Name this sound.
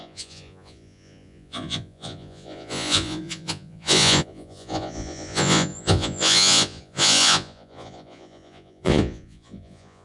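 cordless drill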